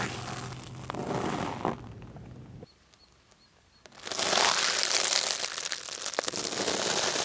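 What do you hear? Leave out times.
Car tyre rolling over a dry instant-noodle block and its plastic packet.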